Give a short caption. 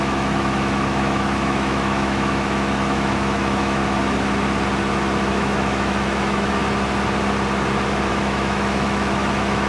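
Steady motor drone of the aircraft filming from overhead: an even, unchanging hum made of several steady tones over a rushing noise.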